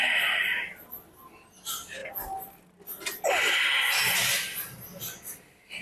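A man's forceful, voiced exhalations of effort while lifting a heavy load on a leg curl machine: one right at the start and another about three seconds in, each about a second long and falling in pitch.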